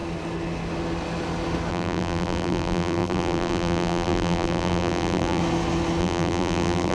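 Small boat's outboard motor running steadily at speed: a constant hum that swells over the first couple of seconds, then holds.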